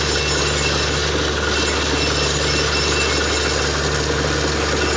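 Borewell drilling rig's engine running steadily under a dense rush of water and air blowing out of the newly struck bore, with a low tone in the hum coming and going about every second and a half.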